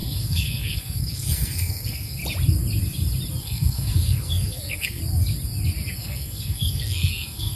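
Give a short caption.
Outdoor ambience: birds chirping on and off over a steady low rumble.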